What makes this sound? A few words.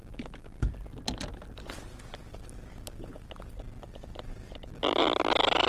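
radio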